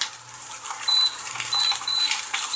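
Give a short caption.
Fried rice sizzling in a nonstick frying pan while a silicone spatula stirs and scrapes it, making a steady hiss with many small clicks.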